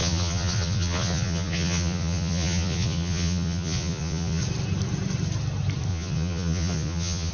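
A steady low drone, like an engine running at a distance, with many faint short clicks scattered above it.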